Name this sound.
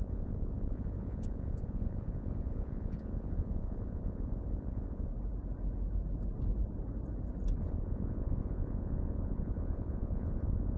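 car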